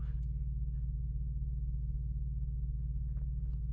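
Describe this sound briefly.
Steady low mechanical hum inside a semi truck's sleeper cab, with faint scattered rustles and light clicks as a dog and bedding move about.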